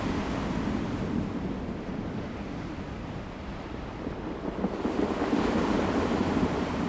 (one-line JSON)
{"title": "達仁溪橋, 南田 Daren Township - Close to the wave", "date": "2018-03-23 11:10:00", "description": "Close to the wave, Rolling stones\nZoom H2n MS+XY", "latitude": "22.26", "longitude": "120.89", "altitude": "5", "timezone": "Asia/Taipei"}